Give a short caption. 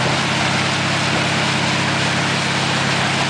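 Motorboat engine running steadily while towing, under a constant rush of wake water and wind.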